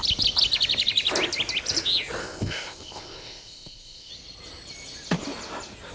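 A songbird singing a rapid trill of repeated high chirps for about two and a half seconds, the last notes dropping in pitch, over faint outdoor background noise; a single short click about five seconds in.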